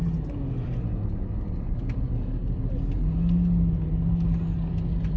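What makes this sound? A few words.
car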